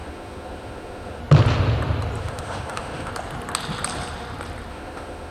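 Hushed table tennis arena between points: one thud about a second in, followed by a brief murmur. Later come a couple of faint light taps.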